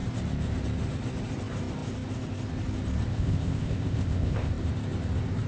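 Crayon scribbling on paper in quick back-and-forth strokes, faint.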